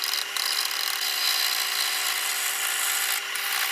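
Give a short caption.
Wood lathe running while a hand-held flat tool cuts a spinning wooden handle blank: a steady hiss of shaving wood over the motor's hum.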